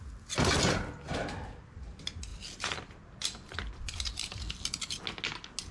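Hot stones and burning embers in an umu fire pit being stirred with a stick, giving many quick, irregular clicks and crackles. One loud noise about half a second in stands out above the rest.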